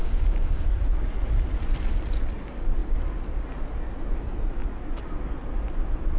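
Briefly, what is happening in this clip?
Outdoor city ambience with a steady, uneven low rumble.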